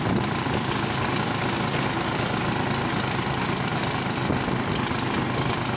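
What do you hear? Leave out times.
Motorcycle engine running at a steady cruise, with a steady rush of wind and road noise.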